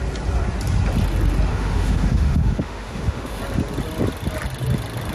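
Wind buffeting the microphone of a camera riding along on a bicycle, an uneven, gusty rumble, with the hiss of the ride underneath.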